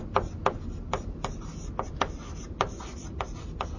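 Handwriting on a board or sheet: an irregular run of quick, sharp taps and short scratchy strokes, about four a second, over a faint steady room hum.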